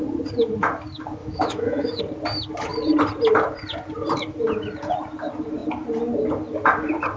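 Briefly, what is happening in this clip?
King pigeons cooing over and over, low coos repeating throughout, with short high chirps and scattered clicks among them.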